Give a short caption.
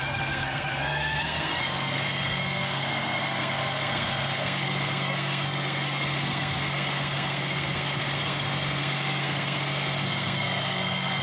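Ford 7.8-litre inline-six diesel engine of a 1990 Ford F800 truck running.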